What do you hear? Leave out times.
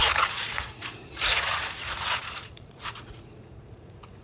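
A Pomeranian quietly nibbling a napa cabbage leaf, with faint soft crunches.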